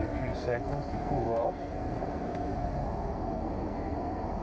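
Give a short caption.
Climate-control blower running steadily on AC inside the cabin of a 2000 Jaguar XJ8, over the low steady sound of its V8 engine.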